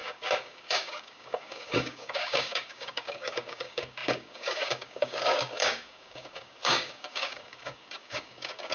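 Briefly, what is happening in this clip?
Plastic snap-fit clips and front frame of an HP E3611A bench power supply clicking and knocking as they are pried and worked loose by hand, with rubbing and scraping of the sheet-metal cover between.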